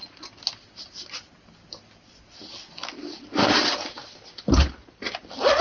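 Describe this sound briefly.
A large nylon backpack being packed by hand: the fabric rustles and scrapes and its zippers are pulled, in irregular bursts with a couple of short pauses.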